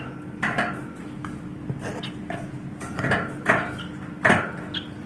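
A run of short, sharp clicks at irregular intervals, two or three close together at times, over a faint steady hum.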